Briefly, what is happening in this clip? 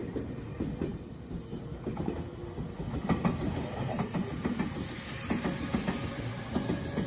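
Meitetsu 3500 series electric train passing close by, its wheels clacking over the rail joints, growing louder as it draws near.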